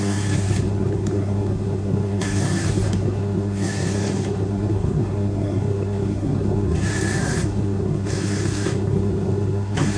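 Finger motors of a Touch Bionics i-LIMB bionic hand whirring in five short bursts of about half a second to a second each as the digits open and close. A steady low hum runs underneath.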